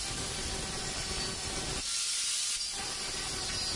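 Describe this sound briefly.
Electric angle grinder with an abrasive disc grinding along ceramic tile edges, a steady hissing rasp in uneven passes as the disc is worked along the edge to smooth it. The motor's whine dips and recovers a few times as it is pressed in.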